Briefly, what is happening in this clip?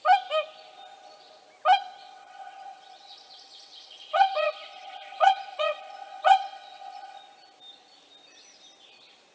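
Whooper swan calling.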